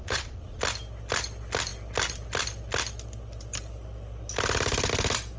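A DPMS fully automatic CO2 BB rifle firing copper BBs during a function check after painting. It fires seven single shots about two a second, then, about four seconds in, a rapid full-auto burst that lasts under a second.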